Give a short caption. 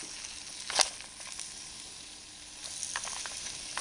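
Vegetables sizzling as they stir-fry in an aluminium tray over a charcoal shichirin, a steady hiss with scattered sharp clicks and ticks.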